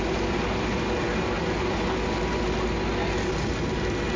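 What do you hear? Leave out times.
Engines of a docked Superdong high-speed passenger boat running at idle before departure: a loud, steady drone with a constant hum.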